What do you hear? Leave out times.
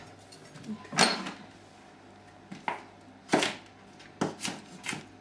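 Kitchen knife chopping a bell pepper on a wooden cutting board.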